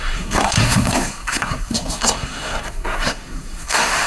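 Wiring being handled by hand in an engine bay: irregular rustles, scrapes and light clicks.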